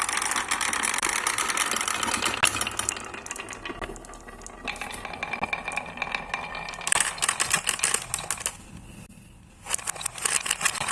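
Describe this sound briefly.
A stream of marbles rolling and clattering down a wooden marble run, rattling past wooden pegs and clicking against each other and the walls of zigzag grooves cut in wooden blocks.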